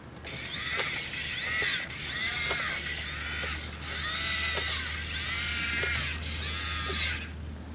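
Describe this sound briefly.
Siku Control32 radio-controlled John Deere 8345R model tractor.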